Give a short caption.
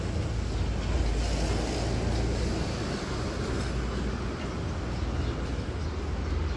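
Street traffic: vehicle engines running under a steady din of road noise.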